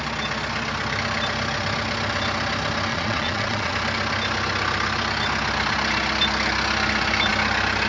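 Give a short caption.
Kubota M7060 tractor's four-cylinder turbo diesel engine idling steadily.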